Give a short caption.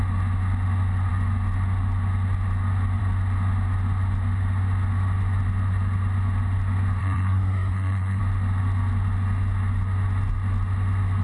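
Kawasaki ZRX motorcycle's inline-four engine running at a steady pitch while cruising, its low note holding level throughout.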